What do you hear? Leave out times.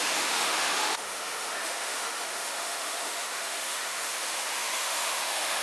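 Tinplate toy electric trains running on three-rail metal track.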